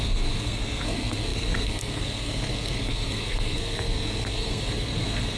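Baby goat nibbling and mouthing right at the microphone: soft, irregular clicks and smacks of its lips over a steady hiss, cutting off suddenly near the end.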